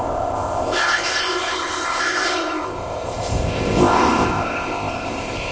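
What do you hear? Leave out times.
Express train passing through a station at speed.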